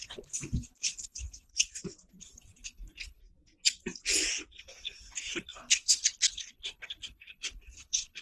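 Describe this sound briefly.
Close-up eating sounds: wet chewing and lip smacks, with fingers squishing rice and curry together on a plate. Many quick small clicks and crackles.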